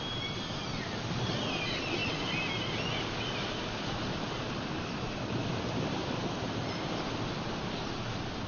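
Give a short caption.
Ocean surf washing in steadily, with seagulls calling now and then.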